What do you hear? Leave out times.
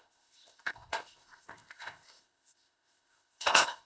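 A screwdriver driving screws into the plastic housing of a washing machine gearbox: faint small clicks and ticks. It ends in louder clattering of hard plastic parts being handled.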